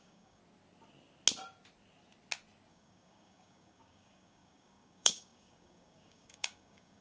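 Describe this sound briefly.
Sharp clicks from a car-shaped metal pocket lighter as its top is pressed and released, in three pairs: a loud click.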